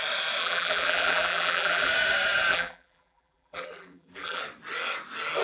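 Pig squealing loudly while held down, one long continuous squeal that cuts off suddenly about two and a half seconds in. After a brief pause comes a string of about six short, loud squeals.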